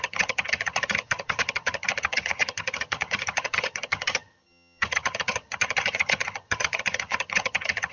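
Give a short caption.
Rapid keyboard typing.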